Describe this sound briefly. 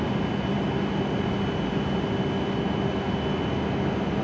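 Steady hum of a W7-series Shinkansen train standing at the platform: its auxiliary equipment and cooling fans run continuously, with a low drone and a thin high whine over it.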